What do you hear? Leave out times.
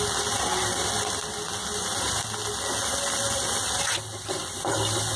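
Dry fish, green chillies and ginger sizzling in a dry aluminium kadai with baking soda and no oil, with sharp crackles and pops.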